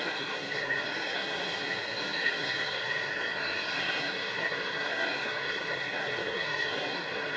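Freight train of covered hoppers and autorack cars rolling past at speed: a steady rush and rumble of wheels on rail, with a steady high-pitched ringing over it.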